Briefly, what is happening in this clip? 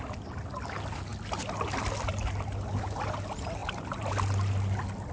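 Water trickling and splashing around a kayak as the paddle dips and drips, with a low steady hum underneath.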